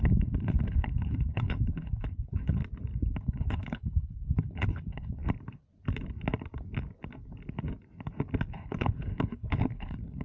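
Footsteps crunching and scraping on rock and loose stones as a hiker scrambles down a steep slope, heard through a body-worn camera, with irregular knocks and a low rumble on the microphone. The steps stop for a moment a little past halfway.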